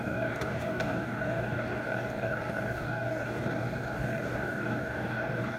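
Steady machine hum with a few fixed tones from a running kitchen appliance, with a couple of faint knocks of a wooden spoon against the pot about a second in.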